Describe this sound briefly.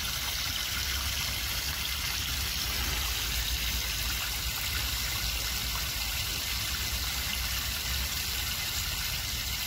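Steady trickle of running water, with a low uneven rumble underneath.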